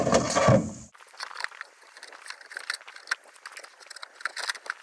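Cut plastic 55-gallon drum piece being handled and pushed into place against a plastic drum pontoon: a loud scraping rustle for about a second, then light, irregular clicks and ticks.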